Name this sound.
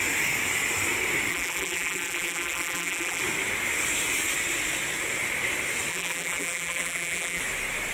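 waterfall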